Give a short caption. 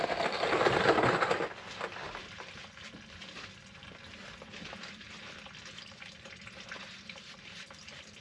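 Diesel fuel trickling steadily in a thin stream from the opened drain of a Ford 6.7L Powerstroke's fuel filter/water separator housing into a drain pan.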